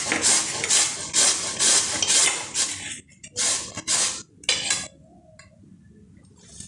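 Raw red pumpkin being grated on a round stainless-steel grater over a steel plate: rasping strokes about three a second, slowing to a few separate strokes and stopping about four and a half seconds in.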